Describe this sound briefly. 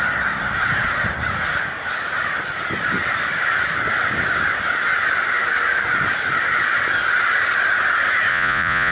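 A huge flock of crows calling overhead: a dense, continuous chorus of many overlapping caws.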